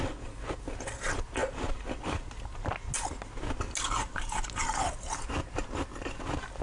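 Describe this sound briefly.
Slushy ice being bitten and chewed in the mouth, close to a clip-on microphone: a run of sharp, irregular crunches.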